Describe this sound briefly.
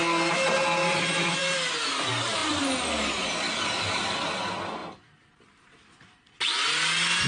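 Angle grinder converted to a drill, running at steady speed with its bit in pine.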